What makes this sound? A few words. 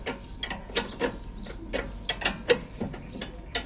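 wrench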